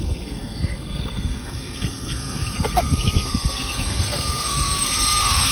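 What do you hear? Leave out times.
Electric motor and propeller of an E-flite Cirrus SR22 RC model plane whining steadily, growing louder as it flies in toward the listener.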